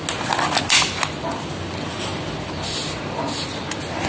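Toy ball pistol's loading lever and slide worked by hand: a few sharp clicks in the first second or so, the loudest about a second in, then only faint hiss.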